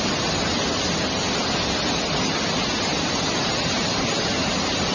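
Waterfall pouring over rocks into a shallow pool close by: a loud, steady rush of falling water.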